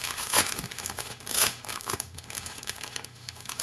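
Foil trading-card pack wrapper being torn open and crinkled by hand: a run of irregular crackles and rips, the loudest about half a second and one and a half seconds in.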